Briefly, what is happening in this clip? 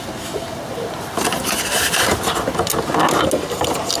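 Rubbing, scraping and small clicks of hands working the plastic and rubber parts around a motorcycle headlight's bulb socket: the dust cover, wire bulb clip and connector.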